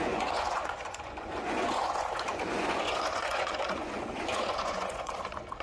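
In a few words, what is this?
toy truck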